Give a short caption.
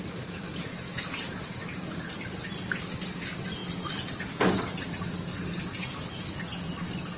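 Insects droning steadily in a continuous high-pitched chorus, with a few soft clicks.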